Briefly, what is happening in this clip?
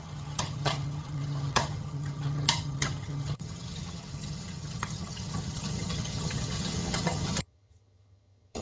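Instant noodles boiling in a nonstick pan: a dense, crackling bubbling with a steady low hum underneath.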